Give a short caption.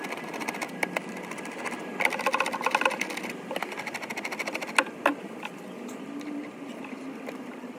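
Hands working at a car's engine-bay air intake make scattered clicks and knocks of plastic and metal parts.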